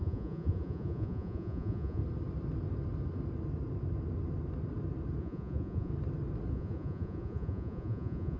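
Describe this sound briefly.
Steady cabin noise of an Airbus A220 in flight, heard from a window seat inside the cabin: a low rumble of engine and airflow with a faint steady whine above it, unchanging throughout.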